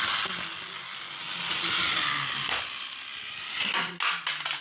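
A toy train engine rolling fast over a hard surface with a steady rattling hiss, then clattering onto a tile floor with a few sharp knocks about four seconds in.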